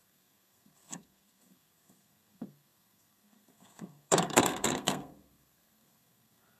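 Knocks on a hard surface: two light ones early, then a quick run of four or five louder knocks about four and a half seconds in.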